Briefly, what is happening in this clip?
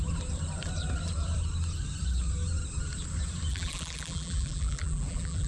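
Wind buffeting the microphone as a steady low rumble.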